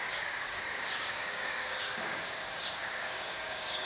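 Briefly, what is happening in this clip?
Outdoor ambience.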